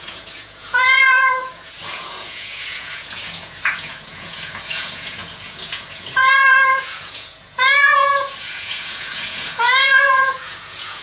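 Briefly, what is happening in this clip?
A domestic cat being showered, meowing in protest.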